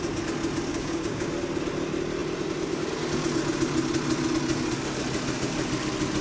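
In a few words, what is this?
dirt bike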